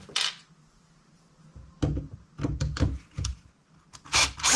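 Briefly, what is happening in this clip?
Compact cordless electric screwdriver backing out screws from an RC buggy's chassis parts.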